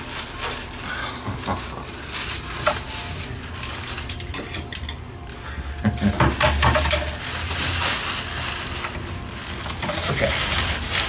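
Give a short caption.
Plastic packaging wrap and bags rustling and crinkling as they are handled and pulled off a delta 3D printer's frame.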